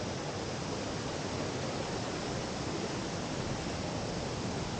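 Rushing river water: a steady, even hiss with no breaks.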